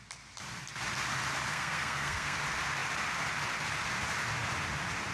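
A few faint clicks, then, about half a second in, a steady hiss of background room noise that holds without change.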